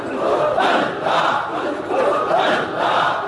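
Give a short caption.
Loud congregational Sufi zikr: a man chants forcefully into a microphone in a fast, even rhythm, amplified over a PA, with a crowd of men chanting along.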